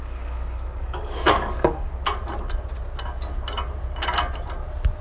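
Irregular wooden knocks, scrapes and metal clicks as a small pine beam is moved by hand and clamped on a sawmill bed, over a steady low hum.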